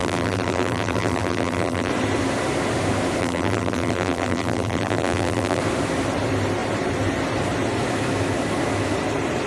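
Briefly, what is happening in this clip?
Six-colour flexographic printing press running: a steady, even machine noise with a low hum and a faint, thin high whine.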